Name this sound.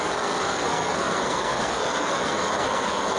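stream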